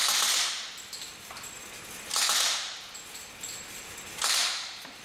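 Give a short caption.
Suppressed submachine gun firing on an indoor range.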